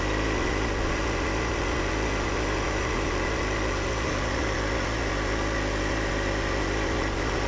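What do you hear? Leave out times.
John Deere 1025R compact tractor's three-cylinder diesel engine running steadily while it works its loader boom.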